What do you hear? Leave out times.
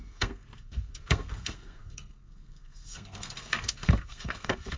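Irregular knocks, clicks and rattles of a landing net and a freshly caught striped bass being handled on a boat deck.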